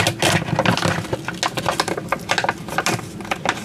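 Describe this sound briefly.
Coffee packaging being handled.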